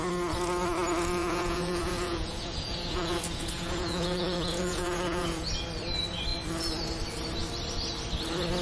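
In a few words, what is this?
bee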